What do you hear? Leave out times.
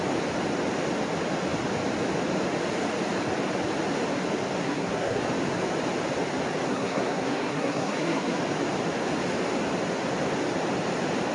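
Steady rushing roar of the Mississippi River's whitewater pouring over the low rock falls and rapids, an even, unbroken water noise.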